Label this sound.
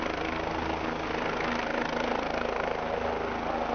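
helicopter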